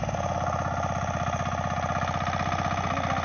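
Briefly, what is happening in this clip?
KisanKraft 9 HP diesel power weeder's single-cylinder engine running steadily while its plough attachment turns the soil.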